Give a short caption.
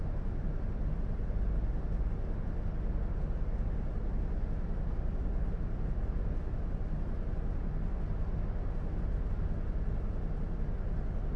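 Isuzu Erga city bus's diesel engine idling steadily while the bus stands still, heard from inside the passenger cabin.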